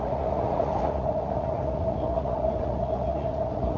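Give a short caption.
MTR Q-Train heard from inside the passenger car while running: a steady rumble with scattered clicks over the rails.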